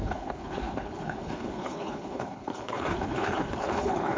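Hoverboard rolling fast over a concrete sidewalk: a steady rumble from the wheels on the pavement, with a few sharp clicks.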